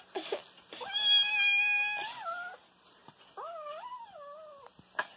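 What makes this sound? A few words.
kitten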